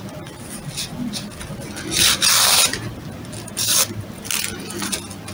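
Paper-rope cord being drawn through crocheted paper-rope stitches with a needle: faint rasping rustles, the longest about two seconds in, a shorter one about a second later, and a light tick just after it.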